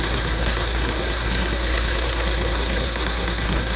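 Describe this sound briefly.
Tata Safari DICOR 2.2 four-cylinder common-rail turbo-diesel idling steadily with the bonnet open. The owner presents it as a healthy, well-maintained engine: no knocking, no misfire, no hunting.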